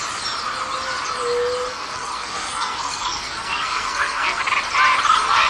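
Busy tropical rainforest dawn chorus, many birds calling at once over a steady high chorus. A single low hooting note comes about a second in, and louder calls build near the end.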